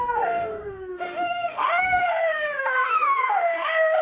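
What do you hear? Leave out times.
Two dogs, a yellow Labrador and a brown poodle, howling together with a man howling along.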